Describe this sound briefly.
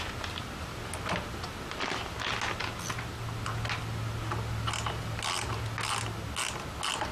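Hand ratchet clicking as a screw is run down on the motorcycle's water pump cap.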